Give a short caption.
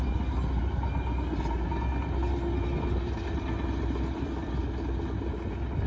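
Shantui DH17C2 LGP crawler bulldozer's diesel engine running under load, with its steel tracks clattering as it pushes earth and moves across the site.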